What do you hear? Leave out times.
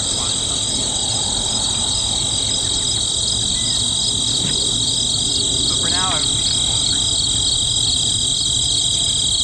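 Late-summer insect chorus: steady, high-pitched trilling in several continuous tones, one of them pulsing rapidly.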